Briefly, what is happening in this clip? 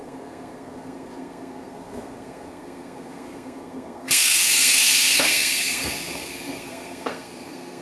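JR East 115-series electric train standing at a platform, its onboard equipment giving a steady hum.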